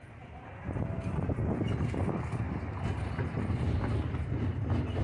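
Low rumbling road and vehicle noise on a city street, stepping up sharply about a second in and staying loud.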